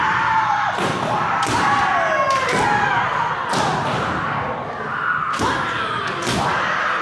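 Kendo practice: several sharp bamboo shinai strikes and stamping footwork on a wooden dojo floor, with long falling kiai shouts from the fencers between the strikes.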